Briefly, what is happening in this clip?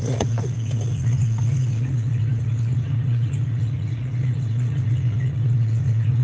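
Reef aquarium equipment running: a steady low pump hum under water trickling and splashing.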